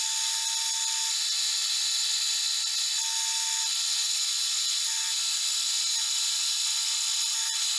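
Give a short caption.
Metal lathe spinning a workpiece while drilling and turning it: a loud, steady, high-pitched machine noise with a constant whine under it. It cuts off abruptly a few times.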